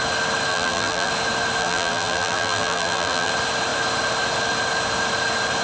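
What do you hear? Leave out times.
Hoover WindTunnel 3 High Performance upright vacuum switched on.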